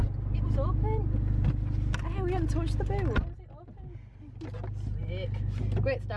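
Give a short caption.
A Volkswagen car's engine running, heard inside the cabin as a steady low hum.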